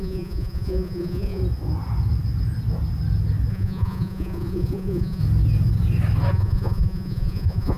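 Background ambience: a steady low rumble under a thin, steady high-pitched whine, with a few faint wavering calls about half a second in and again halfway through.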